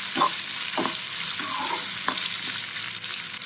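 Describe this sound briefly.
Sliced onions and soaked chana dal sizzling in hot oil in a kadai, with a steady frying hiss.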